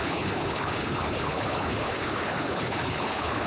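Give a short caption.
Small creek rushing steadily, white water pouring and churning over rocks into a pool.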